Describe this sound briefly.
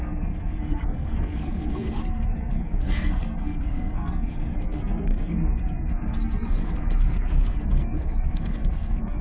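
Cabin noise of an SJ X2000 high-speed train at speed, heard from inside the passenger car.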